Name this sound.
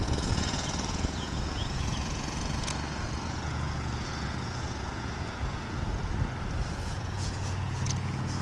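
mini bike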